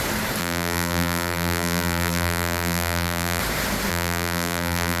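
Fountain jets splashing into stone basins: a steady rush of falling water, with a low steady hum underneath.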